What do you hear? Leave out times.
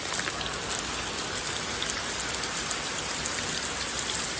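Water sprayed from a hose hissing and pattering on a giant tortoise's shell and the ground, a steady patter with scattered sharp droplet ticks.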